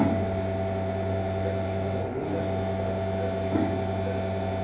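Steady mechanical hum of operating-room equipment, with a couple of faint clicks, one about a quarter second in and one near the end.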